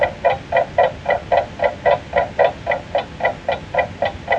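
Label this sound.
clock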